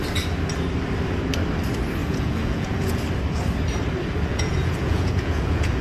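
A steady low rumble of background noise, with scattered light clicks of chopsticks and a metal spoon against a ceramic bowl.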